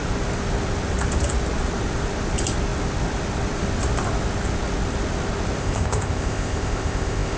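Computer keyboard being typed on in short, sparse bursts of a few keystrokes, with pauses of about a second between them, over a steady background hum.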